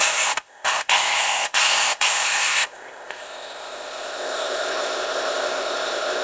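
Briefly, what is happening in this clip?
MAP gas torch hissing steadily as it heats a seized leaf-spring U-bolt nut, broken by several short loud bursts of an impact gun working at the nuts. The nuts need the heat because the gun cannot undo them cold.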